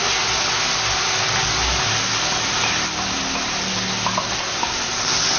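Hot oil sizzling steadily in an aluminium kadai as onion-ginger-garlic paste is spooned in. The sizzle grows brighter near the end as the paste hits the oil.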